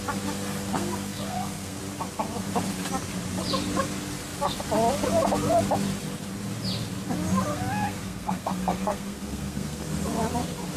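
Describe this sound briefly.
Backyard hens clucking softly in short, scattered calls as they peck at cut grass, with a few sharp ticks among the calls and a steady low hum underneath.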